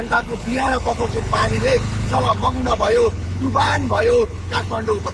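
A man speaking continuously, over a steady low rumble.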